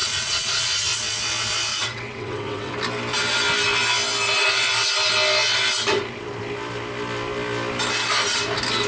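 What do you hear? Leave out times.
Bench grinder running with a steady motor hum while a piece of steel is pressed against the spinning wheel.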